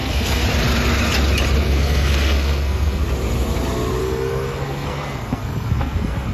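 Street traffic: a motor vehicle passes close by. Its engine rumble swells to a peak about two seconds in and then eases, with a short rising whine about four seconds in.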